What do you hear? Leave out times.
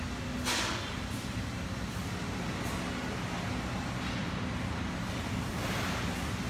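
Steady machinery hum with a low held tone.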